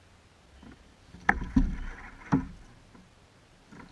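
Landing net's handle knocking against the kayak hull: three sharp knocks with a short clatter, spread over about a second near the middle.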